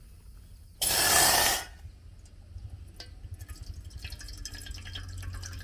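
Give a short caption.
Water poured briefly from a plastic drinking bottle into an aluminium camping kettle.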